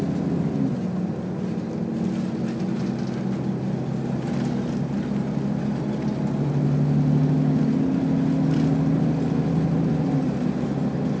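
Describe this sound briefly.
Steady engine drone of a moving vehicle, its pitch shifting a few times as it goes.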